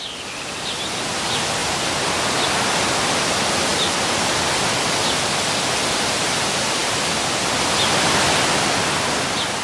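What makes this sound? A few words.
ambient noise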